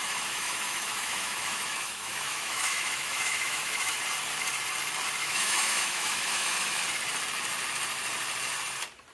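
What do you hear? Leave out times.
Black+Decker 20V cordless drill running steadily, turning the Vespa P200E's oil pump through its shaft to test whether it pumps.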